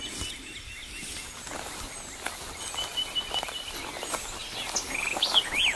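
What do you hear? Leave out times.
Several songbirds singing: many short chirps and sweeping whistled notes.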